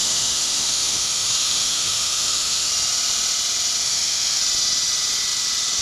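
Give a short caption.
Husqvarna WS 220 wall saw spinning its diamond blade through a concrete wall under load, a continuous loud hissing grind with a thin, steady high whine. The saw is working at about 40% load.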